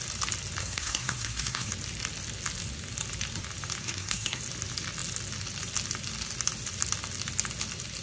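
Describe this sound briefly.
Wild-game burger patties frying in fat in a cast-iron skillet: a steady sizzle with fine crackles and pops.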